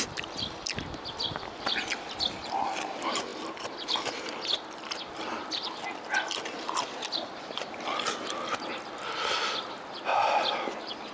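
Close-up eating sounds of chewy cold jjolmyeon noodles: wet chewing, smacking and slurping with many short clicks. A loud short sound about ten and a half seconds in.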